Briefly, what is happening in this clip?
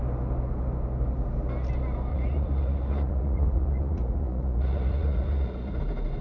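Car interior driving noise: a steady low engine drone under tyre and road rumble.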